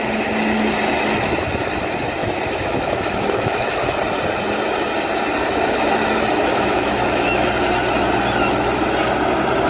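Caterpillar crawler excavator's diesel engine running steadily under hydraulic load as the bucket digs in and lifts a load of soil, its note shifting slightly about seven seconds in.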